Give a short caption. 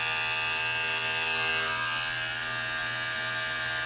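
Cordless electric pet clipper running with a steady buzz while it trims the fur on a corgi puppy's paws.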